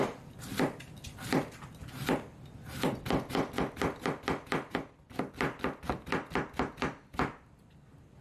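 Kitchen knife chopping Korean zucchini on a plastic cutting board. A few slow single cuts come first, then fast, even chopping at about five strokes a second as the slices are cut into thin strips. It pauses for under two seconds near the end, then the fast chopping starts again.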